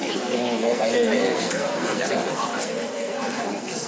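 Several people chattering at once, their voices overlapping into an indistinct murmur of conversation.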